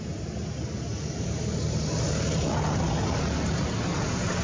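Steady low rumble of a motor vehicle's engine, growing louder about two seconds in.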